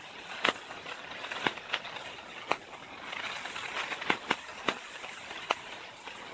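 Fireworks popping and crackling: irregular sharp pops, about one or two a second, with a stretch of hissing about three seconds in.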